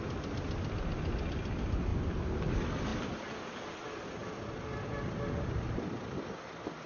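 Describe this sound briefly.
Slow queuing road traffic: car engines idling and moving off, heard from a car.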